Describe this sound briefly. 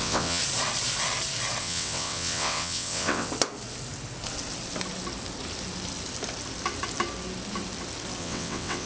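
Diced vegetables sizzling in hot oil in a frying pan, a steady hiss, with a utensil now and then clicking and scraping against the pan.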